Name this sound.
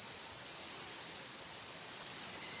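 insects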